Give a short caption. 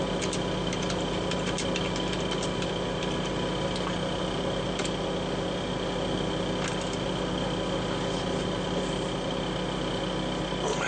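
A steady mechanical hum like a fan or small motor, holding several fixed tones, with scattered light clicks from small plastic model-kit parts being handled and fitted.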